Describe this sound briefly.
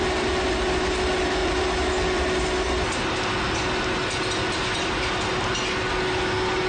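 Lockheed C-130J Super Hercules four-engine turboprop running, heard from outside as a low propeller drone while it lifts off over the runway.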